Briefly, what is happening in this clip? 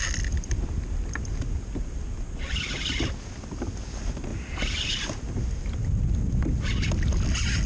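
Spinning reel in about seven short bursts, spaced irregularly, as it works against a hooked redfish. Under it runs a steady low rumble of wind on the microphone.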